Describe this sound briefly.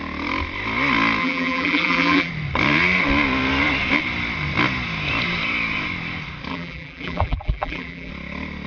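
Kawasaki KX450F four-stroke single-cylinder motocross bike engine revving up and down through the gears, easing off briefly several times and climbing again. Wind rushes over the helmet microphone.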